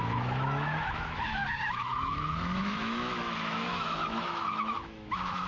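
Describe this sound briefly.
Freshly rebuilt Subaru FA20 flat-four engine revving hard, climbing in pitch, falling back and climbing again, while the tyres squeal through a long skid.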